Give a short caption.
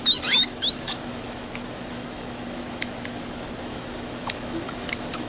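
Newborn hedgehogs squeaking.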